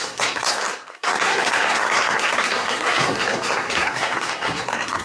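Audience applauding: a few scattered claps at first, then the whole room joins in about a second in, and the applause slowly tapers off near the end.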